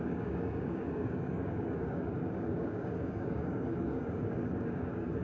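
Propane forge burner running loud and steady: an even, unbroken rushing noise.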